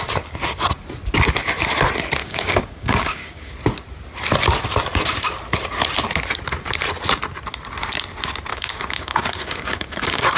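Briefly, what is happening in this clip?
Cardboard box and plastic packaging of an action figure being handled and pulled open: rustling and crinkling of plastic bags in long stretches.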